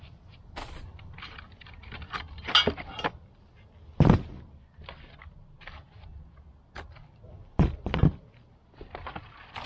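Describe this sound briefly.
Cart parts and packing being handled: cardboard and plastic wrapping rustling and crackling in long stretches, with scattered sharp knocks and clinks of loose metal parts being picked up and set down.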